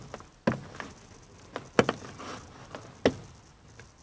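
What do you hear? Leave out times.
Plastic lens of a Dacia Duster's overhead dome light being pried off by hand: a series of sharp plastic clicks and snaps, about five louder ones with small ticks between them, as its clips let go.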